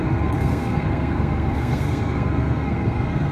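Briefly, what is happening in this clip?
Sandpaper-to-flannel laminating machine running with a steady mechanical hum and drone, broken by several short hisses.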